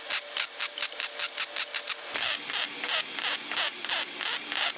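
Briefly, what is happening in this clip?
MIG welder tack welding thin 18-gauge sheet metal.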